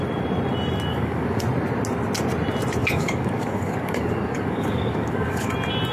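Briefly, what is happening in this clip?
A small rubber balloon being squeezed and rubbed between the fingers, giving several small sharp pops as bits of the rubber are burst.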